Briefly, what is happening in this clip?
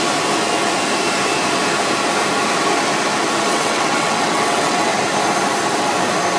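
Loud, steady jet turbine noise: an even rush with a faint high whine held on top, unchanging throughout.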